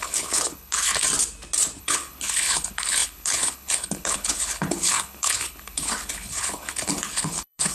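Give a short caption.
Silicone spatula stirring flour into wet cake batter in a stainless steel bowl.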